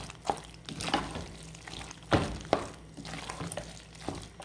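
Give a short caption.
A spoon stirring thick, stringy macaroni and cheese in a pan.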